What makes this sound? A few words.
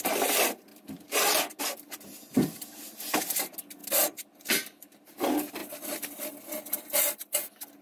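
metal work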